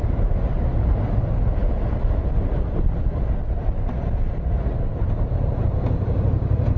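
Yamaha MT-07 motorcycle's parallel-twin engine running as the bike rides along, heard as a steady low rumble with a rushing haze over it. The rumble grows a little stronger near the end.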